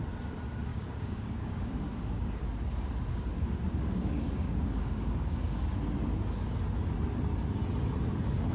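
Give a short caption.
Downtown street traffic.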